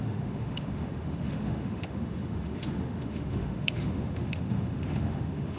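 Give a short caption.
A cat chewing on a dead rat: wet chewing with many irregular, sharp crunches.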